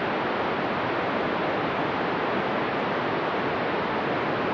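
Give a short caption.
Radio receiver static from the NanoSail-D2 CubeSat's 437.270 MHz beacon downlink.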